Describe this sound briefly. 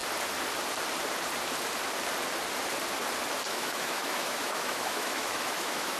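Steady rain falling on a paved footpath and grass: a dense, even hiss with an occasional sharp tick of a single drop.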